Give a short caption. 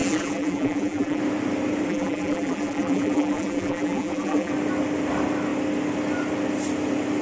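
A steady mechanical hum holding one constant low tone over an even background hiss.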